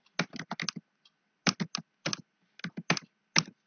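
Computer keyboard typing: sharp keystrokes in short, uneven bursts as a string of digits is entered.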